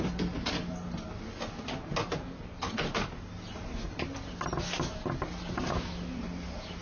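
Hands working on pet door parts and carpet: irregular clicks, taps and rustles, with a faint steady hum underneath.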